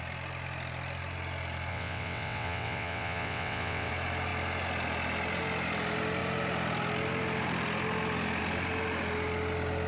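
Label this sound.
tractor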